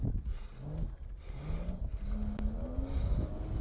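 Electric motor of a 3000 W, 48 V e-bike whining under power, its pitch climbing in steps as the bike gathers speed, over a heavy low rumble of wind on the handlebar-mounted microphone.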